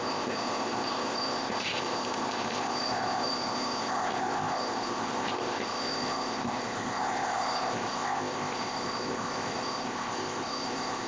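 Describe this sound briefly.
Vacuum cleaner running steadily with a high whine, its crevice tool on the hose sucking confetti off a shag carpet. Now and then a sharp click as a piece is pulled into the nozzle.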